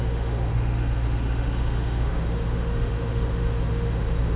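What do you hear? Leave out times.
Massey Ferguson 5440 tractor's diesel engine running steadily, heard from inside the cab as the tractor drives slowly through snow.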